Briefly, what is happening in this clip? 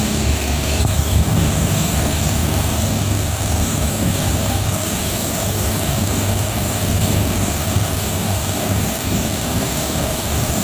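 Steady hiss of water spraying from the jets of an automatic train wash, over a low, even rumble.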